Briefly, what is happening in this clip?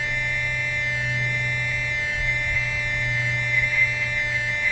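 Steady electrical hum and high whine from the nest camera's audio, with a few faint ticks.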